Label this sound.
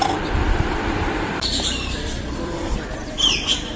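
bird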